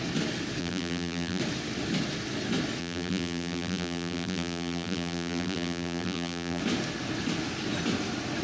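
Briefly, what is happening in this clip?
Massey Ferguson small square baler at work behind a Massey Ferguson tractor.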